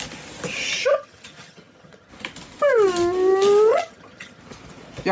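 A man making a wacky, howl-like noise with his voice for about a second, its pitch dipping and then rising, about two and a half seconds in. Before it come a short hissing rasp and a few light clicks.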